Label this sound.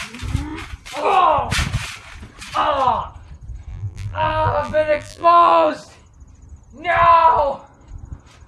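trampoline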